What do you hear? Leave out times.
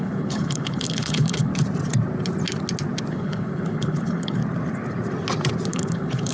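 Hand tools, a 10 mm socket ratchet and a screwdriver, working on an accelerator pedal position sensor bracket, giving irregular sharp metallic clicks and taps.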